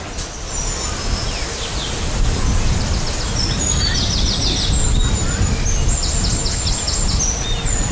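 Open-air rural ambience: wind rumbling on the microphone, with small birds giving repeated high chirps and short buzzy trills over it.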